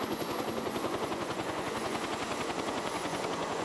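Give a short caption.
A UH-1-type helicopter running close to the ground: the fast, steady beat of its two-blade main rotor over a high turbine whine.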